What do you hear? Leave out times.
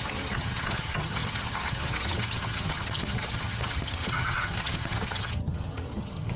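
Small dried salted fish (tuyo) sizzling and crackling as they fry in hot oil in a wok, being crisped.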